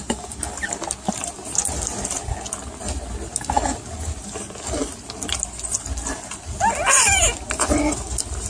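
Sphynx kittens suckling at their mother, with faint scattered clicks, and one short high kitten mew about six and a half seconds in.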